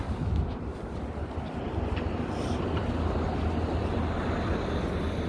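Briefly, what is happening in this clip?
Outdoor street noise picked up by a hand-held phone while walking: a steady low rumble of wind on the microphone, with traffic in the background.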